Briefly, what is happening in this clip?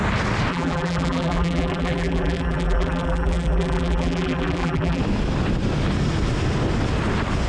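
Yamaha MT-03 motorcycle riding at a steady speed: the engine's drone runs under heavy wind noise buffeting the microphone.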